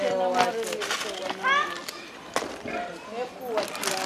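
Several people's voices talking and calling out, with a short sharp rising call about two seconds in and a few sharp knocks in between.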